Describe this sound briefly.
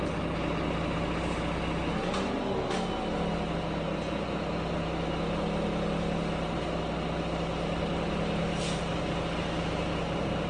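Karosa B951E city bus's diesel engine idling steadily.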